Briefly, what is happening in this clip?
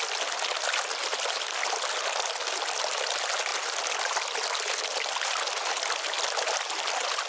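Water of a small pond stream running steadily.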